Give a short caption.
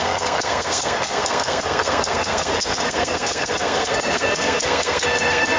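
EMD GP40 diesel locomotive with its turbocharged 16-cylinder 645 engine passing close by.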